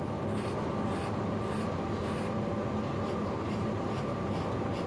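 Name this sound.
pen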